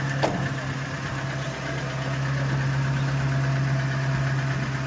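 GAZ Gazelle van's engine idling steadily. One sharp knock about half a second in as the driver's door shuts.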